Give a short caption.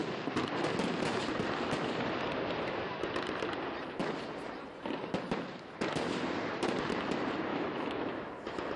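Aerial fireworks shells bursting in rapid succession, a dense run of bangs and crackling.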